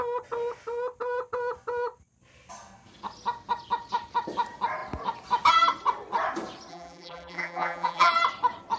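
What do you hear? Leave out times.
Broody hen sitting on her eggs, clucking in long, fast runs of short clucks with brief pauses.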